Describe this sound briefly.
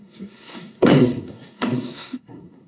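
Clatter and knocking of the lawn mower's handle parts being handled and taken apart.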